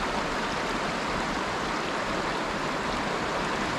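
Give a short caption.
River water flowing steadily, a constant even rush of the current.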